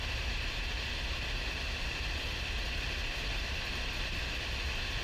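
Steady rushing of high-flow river water spilling over a diversion dam's gates and churning in the basin below, with a constant low rumble under it.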